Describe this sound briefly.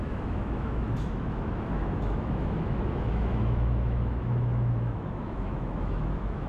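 Steady road traffic from cars and buses, with a low engine hum underneath.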